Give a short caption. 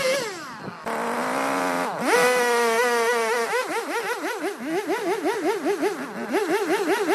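A Husqvarna two-stroke chainsaw revving and cutting through the edge of a thick hardwood slab. Its pitch rises and falls with each cut, with a few short breaks.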